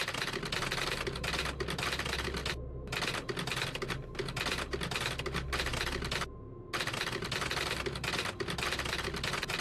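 Typewriter keys clacking in quick runs: three bursts of typing with short pauses between, over a low steady hum.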